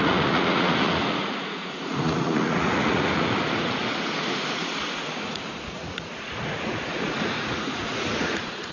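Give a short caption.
Small surf waves breaking and washing up a sandy beach.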